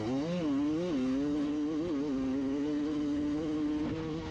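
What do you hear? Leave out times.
Motocross bike engine under throttle.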